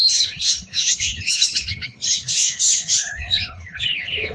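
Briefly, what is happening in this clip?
Budgerigar chatter.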